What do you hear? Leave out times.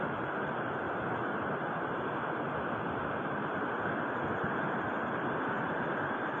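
Muddy floodwater of a flash flood rushing over boulders, a steady loud rush of water.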